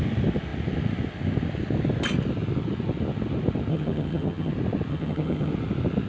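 Steady rumbling rush of a fan running close by, with one short metallic clink about one and a half seconds in as a metal part is set down among spanners.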